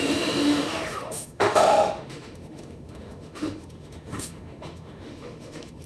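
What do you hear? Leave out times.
Handling noises on a tabletop: scattered taps, clicks and rubbing.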